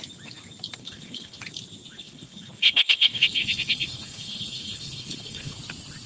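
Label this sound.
frog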